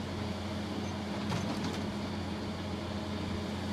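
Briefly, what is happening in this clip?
John Deere 210G excavator's diesel engine running steadily while it demolishes a wood-frame house, with scattered sharp knocks and cracks of breaking timber.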